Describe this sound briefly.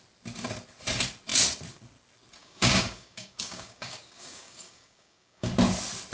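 Hard plastic knocks and rattles of a Lenovo ThinkPad T420 laptop being handled, turned over and set down on a table, in several irregular clusters.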